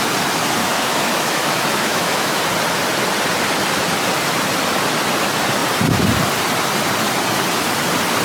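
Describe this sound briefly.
Large waterfall pouring steadily, a constant even rush of falling water.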